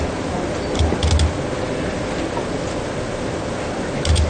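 Clicks and taps on a laptop: one about a second in, a quick run of two or three just after, and a double tap near the end, over a faint steady hum.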